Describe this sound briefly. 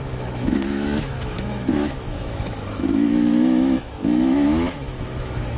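Off-road dirt bike engine revving up and dropping back over and over as the rider works the throttle and gears along a rough trail, with rattles and knocks from the bike over the bumps.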